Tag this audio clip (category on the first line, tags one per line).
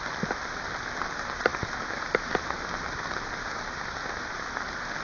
Soundscapes > Nature
soundscape
modified-soundscape
natural-soundscape
alice-holt-forest
sound-installation
Dendrophone
phenological-recording
weather-data
field-recording
raspberry-pi
nature
artistic-intervention
data-to-sound